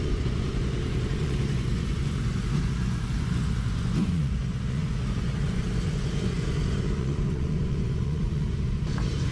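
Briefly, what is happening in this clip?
Motorcycle engines running as a group of sport bikes rides through city traffic.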